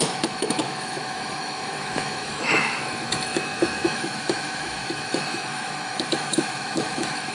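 Aluminium mould plates handled and fitted together over cap-head-bolt guide pins on a wooden bench: a quick run of sharp metal clicks and knocks, a brief scrape about two and a half seconds in, then scattered lighter taps as the plate is seated.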